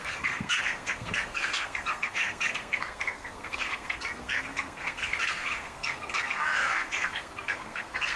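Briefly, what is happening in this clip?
Many crows calling and cawing at once, a continuous overlapping chorus of short calls.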